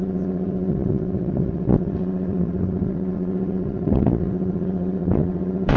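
Steady hum of a navy amphibious ship's machinery, one low drone with many even overtones, with a few soft clicks along the way.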